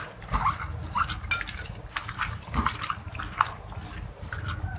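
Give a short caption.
A hand squeezing sliced shallots, chilies and tamarind in a ceramic bowl: faint, irregular wet crackles and squishes as the raw onion slices are crushed to release their juice.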